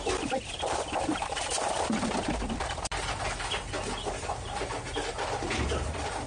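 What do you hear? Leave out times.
Domestic hens clucking on and off, with a few sharp clicks or knocks in between.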